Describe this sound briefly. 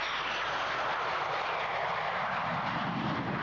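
Twin-engine CF-18 Hornet fighter jets (General Electric F404 turbofans) flying low approaches with gear down, giving a continuous loud jet roar.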